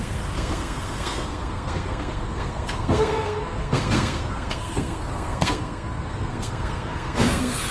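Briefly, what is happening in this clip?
Car-factory body-shop machinery: a steady low rumble with a faint constant tone, broken by short hisses of compressed air and scattered clicks and clanks.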